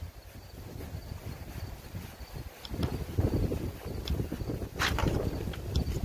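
A small pumpkin carving saw rasping through the pumpkin's flesh as the lid is cut free, with wind rumbling on the microphone. There is a short sharp crack about five seconds in.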